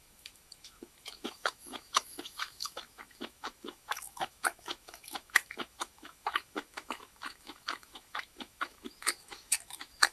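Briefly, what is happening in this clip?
Close-miked mouth chewing boiled land snail meat.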